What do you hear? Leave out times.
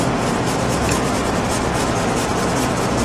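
Bristle paint brush dry-brushing a small skink miniature: quick, scratchy back-and-forth rubbing strokes of a nearly dry brush over the model's raised detail.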